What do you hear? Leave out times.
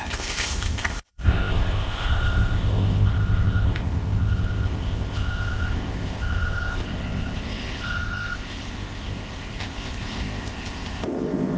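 Heavy road-building machinery running with a strong, steady low diesel rumble.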